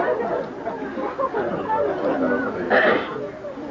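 Speech only: a person talking, with other voices chattering over it.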